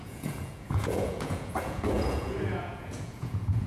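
A goalball, a ball with bells inside, is thrown across a hardwood gym floor. It strikes the floor about a second in and again about two seconds in, its bells jingling as it rolls, and gives a dull thud near the end as a diving defender blocks it.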